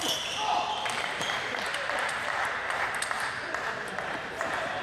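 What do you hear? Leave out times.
Table tennis rally: the ball clicking sharply off bats and table in a series of quick taps, with voices in the hall.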